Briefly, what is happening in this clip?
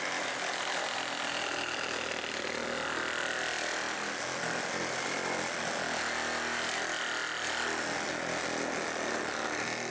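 JLD cordless reciprocating saw running under load, its stock blade sawing back and forth through a soft pine board with a steady, unbroken cutting noise.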